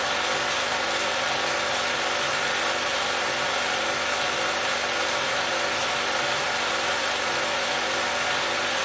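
Steady mechanical whir with a constant hum and a faint even flutter, typical of a 16mm film projector running while a silent amateur film is played.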